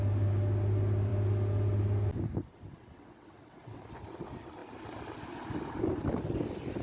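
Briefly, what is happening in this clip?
Coach's diesel engine running with a steady drone, heard from inside the coach as it drives on a wet road.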